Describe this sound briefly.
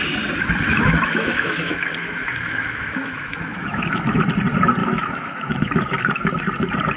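Underwater sound from a diver's camera.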